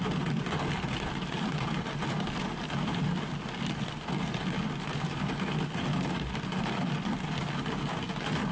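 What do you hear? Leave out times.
Steady rain falling: an even hiss dotted with many small, sharp drop impacts.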